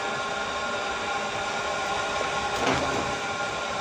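A steady background hum with several fixed tones over a faint hiss, and one brief tap about three seconds in.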